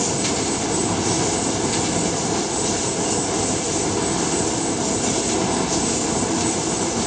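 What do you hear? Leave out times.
Steady running noise of a crab-processing line's conveyor and machinery, loud and unbroken, with a constant high hiss and a few faint clatters.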